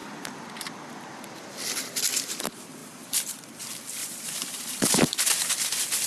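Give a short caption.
A passing vehicle.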